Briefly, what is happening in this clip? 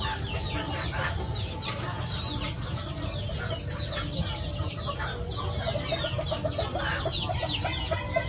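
Flock of half-grown chickens feeding and calling: a constant scatter of short, high, falling peeps.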